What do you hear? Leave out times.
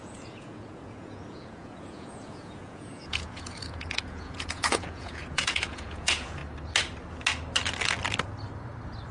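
Footsteps on concrete stairs.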